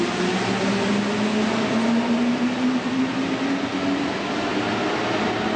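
Rubber-tyred CAF-built Santiago Metro Line 1 train pulling away, its traction motors whining in a slowly rising pitch as it gathers speed, over a steady rolling rumble. The whine fades out about four and a half seconds in.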